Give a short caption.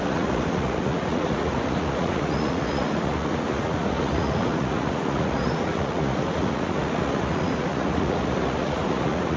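River water rushing steadily over pebbles and stones.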